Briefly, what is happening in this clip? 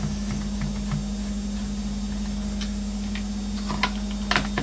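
A screwdriver taking screws out of a plastic speaker-dock casing: scattered small clicks and taps of the bit, the screws and the plastic, in a few short clusters. A steady low hum runs underneath.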